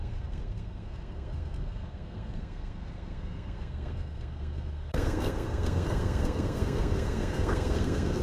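Honda CB200X's single-cylinder engine running as the motorcycle rides off, under heavy wind rumble on a bike-mounted camera's microphone. The sound turns duller just after the start, then brighter and louder again about four and a half seconds in.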